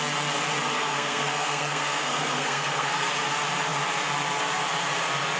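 Several racing kart engines running at once as a pack of karts laps the track: a loud, steady, dense buzz.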